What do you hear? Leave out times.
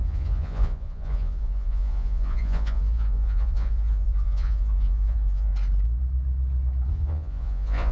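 Engine of a homemade 6x6 off-road truck running with a loud, low drone while it drives, with short knocks and rattles over it.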